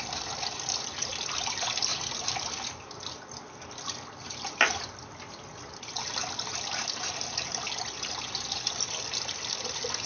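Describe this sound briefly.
Kitchen tap running into a stainless steel sink while items are rinsed by hand under the stream.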